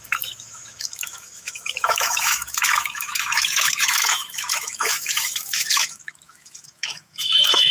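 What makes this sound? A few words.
water splashing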